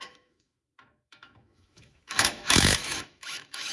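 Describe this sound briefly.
Impact wrench with a 17 mm socket hammering the two front caliper bracket bolts loose.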